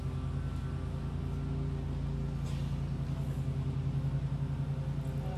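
A steady low mechanical hum with several held tones and an even level.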